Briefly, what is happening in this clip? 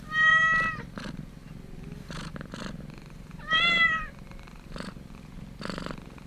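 Cat mewing.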